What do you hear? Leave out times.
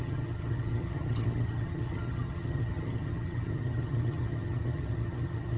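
Steady low hum of a commercial kitchen's extractor hood fan.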